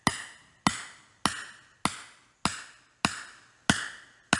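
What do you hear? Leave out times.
Steel hand tool striking rock in a footing hole, hammering and chipping to break up a rock layer.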